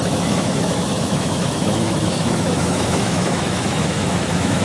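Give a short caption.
Gatra rice combine harvester running steadily while it cuts and threshes rice, a continuous engine and machinery drone with a low hum.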